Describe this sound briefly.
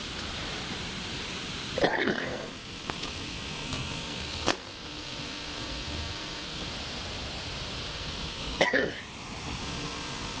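Steady rush of river water pouring over a stone weir, a loud even roar-like noise with no pitch.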